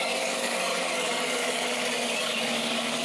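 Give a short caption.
Torro Tiger 1 radio-controlled model tank driving: its Clark TK24S sound unit plays simulated tank engine sound through a small speaker, mixed with the whir of the drive gearboxes and tracks.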